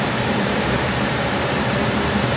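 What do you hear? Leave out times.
Steady even kitchen hiss.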